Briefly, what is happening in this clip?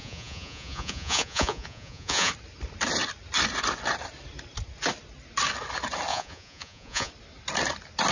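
A run of short, sharp scraping sounds at an uneven pace.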